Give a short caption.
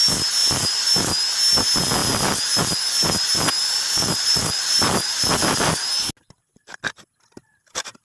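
Angle grinder grinding into a steel blade, its motor whining steadily over the rasp of the disc on metal.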